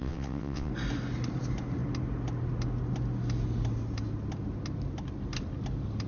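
Car interior while driving: a steady low drone of engine and road noise, with faint scattered small ticks and rattles.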